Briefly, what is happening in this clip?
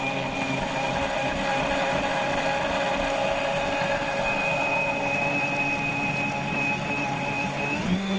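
Proboat Miss Geico 29 RC catamaran's 1500kv brushless motor whining at speed, over the rush of water along the hull, heard from a camera mounted on its deck.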